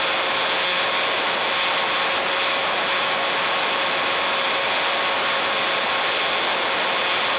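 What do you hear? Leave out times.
Electric RC model airplane's motor and propeller running steadily in flight, a constant whine under heavy wind rush on the plane-mounted camera's microphone.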